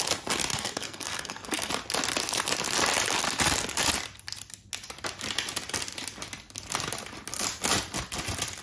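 A plastic snack packet with a metallised lining being torn open and crinkled in the hands: dense crackling for about four seconds, a brief lull, then softer rustling as the packet is pulled open.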